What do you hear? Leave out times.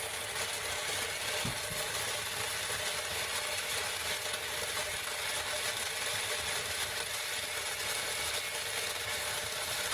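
Electric snow cone machine shaving ice cubes, its motor and blade running in a steady, loud grinding rattle as the lid is pressed down to feed the ice.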